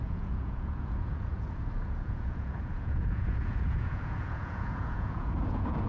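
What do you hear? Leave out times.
Wind rumbling on the microphone over road traffic on a bridge.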